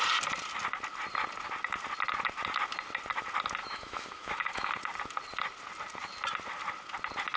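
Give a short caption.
Scott Spark mountain bike clattering as it rides over a brick-paved path: a dense, uneven run of rapid clicks and rattles from the bike.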